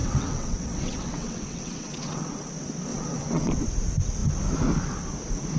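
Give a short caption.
Steady high-pitched chorus of crickets, with a few scattered knocks and taps.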